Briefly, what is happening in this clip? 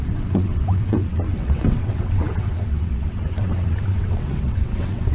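Steady low rumble aboard a small fishing boat at sea.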